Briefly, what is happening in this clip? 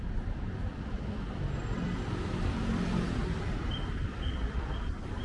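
City road traffic.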